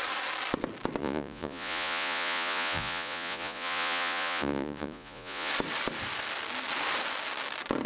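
A 100-shot fan fireworks cake firing: stretches of hissing as the shots climb, broken by clusters of sharp cracks from launches and bursts, about a second in, near 3 s, around 5 and 6 s, and near the end.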